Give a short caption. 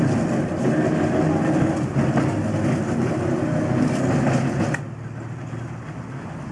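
A 900-series Perley Thomas streetcar on the St. Charles line running along its track, with a steady rumble of its motors and of its wheels on the rails.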